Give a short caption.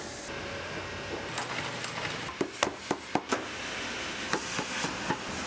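Boot repair work.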